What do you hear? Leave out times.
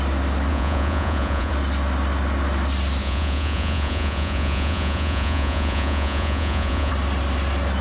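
Circular sawmill running: a steady low drone from the head saw and its drive.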